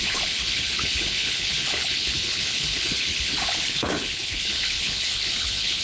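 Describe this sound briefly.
Tap water running into a plastic measuring cup and poured into a plastic bowl of washed rice: a steady splashing hiss.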